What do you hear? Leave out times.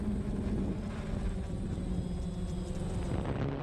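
Steady buzz of a camera drone's electric propeller motors, heard from on board, with wind rushing over the microphone.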